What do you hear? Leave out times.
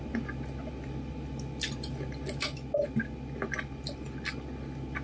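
A person chewing green grapes close to the microphone: irregular short crunches and clicks of biting and chewing, with pauses between them.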